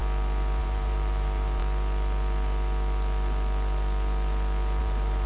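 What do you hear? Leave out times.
Steady low electrical hum and faint hiss, with a few faint mouse clicks.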